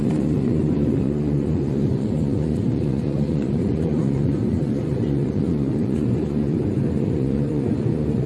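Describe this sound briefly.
Jet airliner cabin noise in flight from a seat over the wing: a steady, loud low rumble of engines and rushing air with a faint steady hum.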